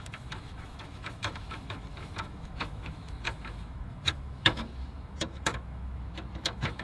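Hand screwdriver driving small screws into the back of a plastic vehicle grille: a string of irregular light clicks and ticks as the screws turn into the plastic.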